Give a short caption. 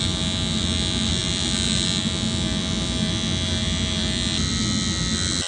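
Dr. Pen electric microneedling pen buzzing steadily as it works over the skin.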